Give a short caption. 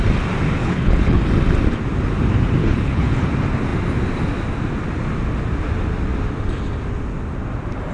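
Steady wind rushing over the helmet-mounted microphone while riding a Vespa GTS300 HPE scooter at road speed, with the scooter's single-cylinder engine and tyre noise underneath.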